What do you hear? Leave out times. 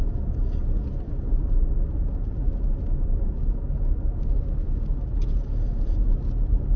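Steady low rumble of a car driving on a wet road, heard from inside the cabin, with a few faint ticks scattered through it.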